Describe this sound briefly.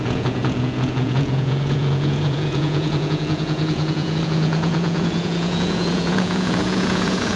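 Pro stock semi truck's turbocharged diesel engine at full throttle pulling a weight sled.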